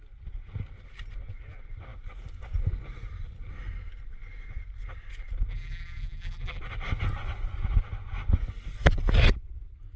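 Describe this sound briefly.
Wind buffeting the climber's body-mounted camera microphone, a steady low rumble, with scattered clicks and scrapes of climbing gear and taped hands against the sandstone crack.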